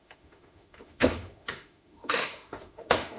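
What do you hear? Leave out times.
Irregular clicks, knocks and light rattles of hands handling a CRT television's circuit board and its cables on a wooden workbench.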